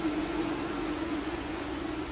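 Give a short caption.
MBTA Red Line subway train at the platform, a steady hum with a faint thin whine above it, easing slightly as the train comes to a stop.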